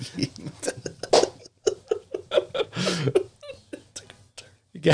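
Men laughing quietly in short, breathy, broken bursts, stifled laughter after a crude joke.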